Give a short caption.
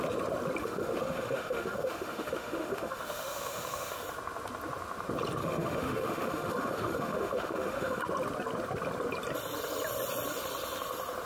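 Scuba diver breathing through a regulator underwater.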